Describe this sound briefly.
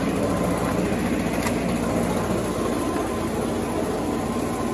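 Gas-powered backpack leaf blower engine running steadily and loudly.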